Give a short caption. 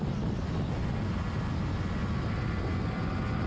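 Yamaha MT naked motorcycle ridden flat out at around 190 km/h.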